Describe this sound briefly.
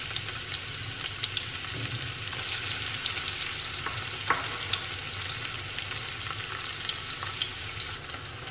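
Chopped onion frying in hot oil in a non-stick wok, sizzling steadily with a few light knocks.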